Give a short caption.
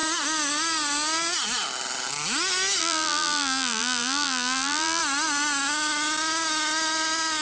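Two-stroke chainsaw running at high revs while cutting into a very large tree trunk, its pitch repeatedly dipping and recovering as the chain bogs down in the wood.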